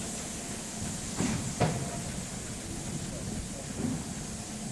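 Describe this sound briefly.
Steam hissing steadily from a Deutsche Reichsbahn class 44 2-10-0 steam locomotive standing in steam.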